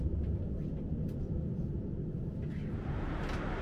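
Cabin rumble of a JR Hokkaido Kamui limited-express electric train rolling slowly into a station, with a few light clicks. About three seconds in, the rumble gives way to a brighter, wider hiss.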